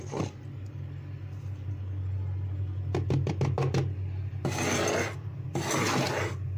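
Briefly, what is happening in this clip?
Thick freezer frost being scraped by hand.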